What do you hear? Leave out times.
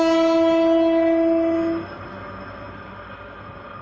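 A GM GT22 diesel locomotive and its coaches rumbling and clattering past close by.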